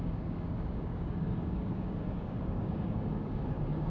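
Steady in-cab road noise of a 2019 Chevrolet Silverado LTZ pickup cruising at highway speed: tyre and wind noise with a steady low hum.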